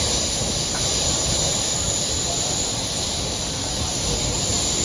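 MTR K-Train (Hyundai Rotem–Mitsubishi electric multiple unit) heard from inside the car while running through a tunnel: a steady low rumble of the train on the track with a hiss over it.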